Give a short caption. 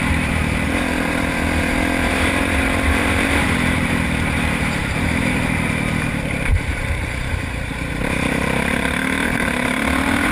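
Dirt bike engine under way with the pitch stepping up and down through the gears.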